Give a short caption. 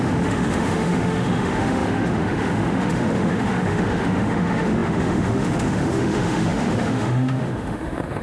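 Steel roller coaster train (Battlestar Galactica: Human) running along its track, heard from the front seat: a steady, loud roar of wheels on rail mixed with the rush of wind over the microphone.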